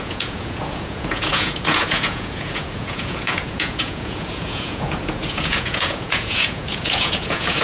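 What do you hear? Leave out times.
Square sheet of origami paper rustling and crackling under the fingers as it is reverse-folded by hand and the creases pressed flat.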